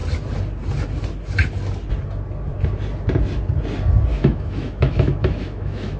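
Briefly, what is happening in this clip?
Wooden rolling pin rolling out pizza dough on a countertop.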